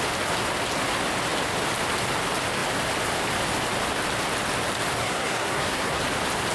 樹蛙亭庭園餐廳, 埔里鎮桃米里, Taiwan - Heavy rain
Frog chirping, Heavy rain
Zoom H2n MS+ XY